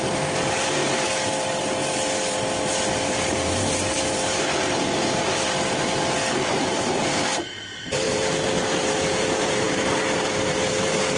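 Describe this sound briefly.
Small electric pressure washer running: a steady motor whine over the hiss of its water jet striking car bodywork.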